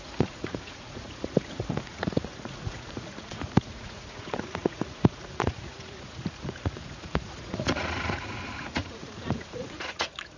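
Shallow muddy water splashing and dripping in irregular sharp splashes as a person wades through a flooded rice paddy and scoops mud by hand. A longer, fuller splash comes about eight seconds in.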